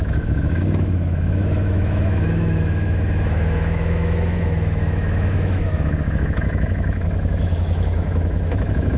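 ATV engine running steadily at low revs, with a slight rise in pitch a couple of seconds in before settling back.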